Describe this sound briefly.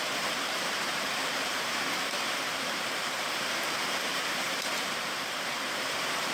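Heavy rain pouring steadily onto trees and dense foliage, a constant even hiss, with a few sharp ticks of single drops landing close by.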